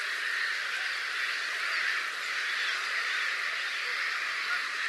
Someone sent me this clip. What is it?
Bowers Marsh SoundScape
Soundscape recorded at Bowers Marsh, Essex, UK in the early afternoon of 24/06/2022. Black-headed gulls can be heard throughout. Other birds include greylag goose, Canada goose and coot, plus some others.
This was a very windy day.
Recorded with a parabolic mic attached to a Zoom F6.
ambient, birds, nature, RSPB